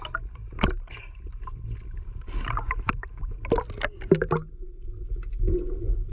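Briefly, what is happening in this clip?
Underwater sound of water moving past a camera carried by a swimming freediver: a steady low rush with scattered clicks.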